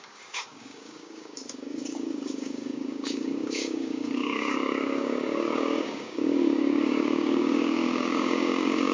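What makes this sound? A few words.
vehicle engine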